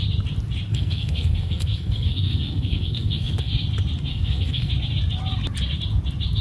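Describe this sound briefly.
Forest ambience: a steady high-pitched insect drone over a low rumble, with scattered faint clicks and taps.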